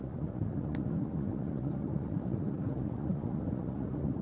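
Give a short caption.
Steady road and engine noise inside a moving car's cabin, with a few faint clicks.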